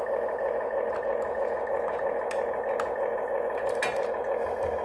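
Huina 1592 RC excavator's simulated engine sound playing from its built-in speaker as a steady idling hum. A few sharp plastic clicks sound over it, the loudest about four seconds in, as a rubber track is worked onto the drive sprocket and rollers by hand.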